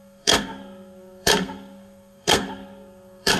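Clock ticking at about one tick a second, five ticks in all. Each tick is a sharp click with a short ringing tone after it.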